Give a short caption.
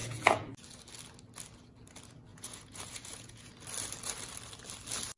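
Plastic food packaging crinkling and rustling as a box of frozen waffles is opened and the waffles' clear plastic sleeve is handled.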